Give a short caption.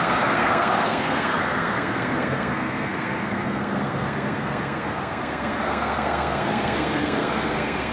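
Road traffic on a busy city avenue: a steady wash of cars running past with a low engine hum.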